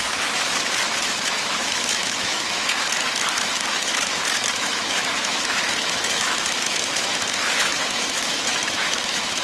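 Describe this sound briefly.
Steady rushing hiss of road noise heard from a camera on a moving road bicycle: the bike's tyres rolling on asphalt, with traffic going by on the highway.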